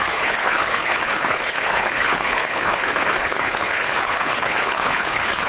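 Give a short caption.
Audience applauding, a steady, dense clapping by many hands that holds at an even level throughout.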